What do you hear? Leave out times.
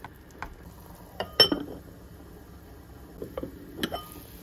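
Soft tofu stew boiling in a clay pot, a steady bubbling, with knocks and clicks from a wooden spoon stirring in the pot.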